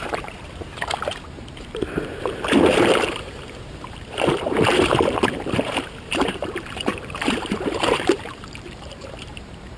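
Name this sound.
dog splashing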